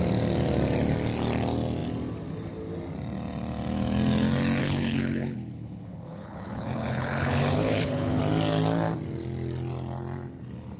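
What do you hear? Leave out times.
Several racing lawn mowers' small engines revving hard as they pass one after another, the sound swelling and fading with each pass and their pitch shifting.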